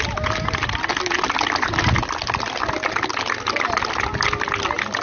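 A crowd applauding, many hands clapping together, with scattered voices underneath.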